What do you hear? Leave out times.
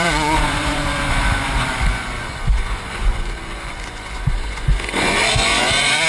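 Motocross bike engine revving up and dropping back again and again as the rider accelerates and shifts through the gears, with air rushing over the helmet-mounted microphone and occasional knocks as the bike hits bumps.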